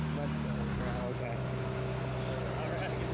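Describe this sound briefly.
Ferrari 458's V8 engine running at low revs.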